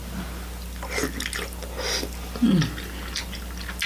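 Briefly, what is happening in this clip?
A person eating a seafood boil close to the microphone: wet chewing and lip-smacking mixed with sharp cracks and crunches.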